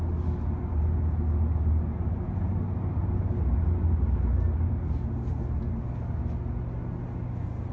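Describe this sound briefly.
Elevator in the sombrero observation tower running: a steady low machine hum.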